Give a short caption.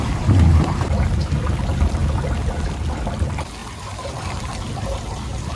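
Water trickling and dripping.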